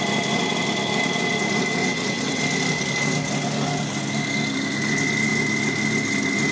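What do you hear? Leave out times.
Turbocharged engine of a Mazda RX-8 race car idling steadily, with a thin, steady high-pitched whine over it.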